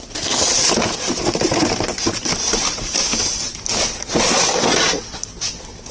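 Sealed cardboard mailing box being torn open and rummaged through: a sharp snap as it opens, then irregular scraping and rustling of cardboard and paper.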